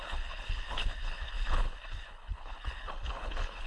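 Mountain bike riding down a bumpy dirt trail, heard on a handlebar-mounted camera: a steady low rumble of tyres and wind on the microphone, with frequent short knocks and rattles from the bike over the bumps.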